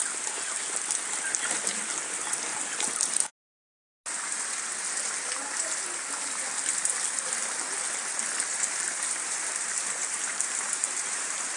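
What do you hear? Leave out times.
Heavy rain falling steadily: a dense hiss with many small, sharp drop strikes.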